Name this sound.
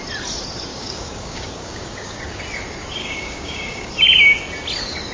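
bird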